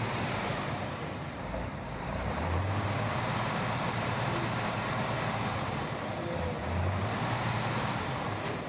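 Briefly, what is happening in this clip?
Heavy off-road trial truck's diesel engine working hard under load as it climbs a steep dirt bank, the revs rising and falling several times.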